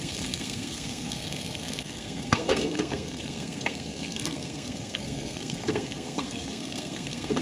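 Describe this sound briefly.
Bacon, potatoes and onions sizzling steadily in a skillet on a Coleman propane camp stove, with a few short knocks as the food is handled and stirred.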